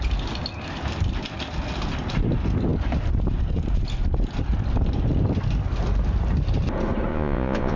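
Strong wind buffeting the microphone, a loud, gusty low rumble with a few scattered knocks. About a second before the end it gives way to a duller, steadier low rumble.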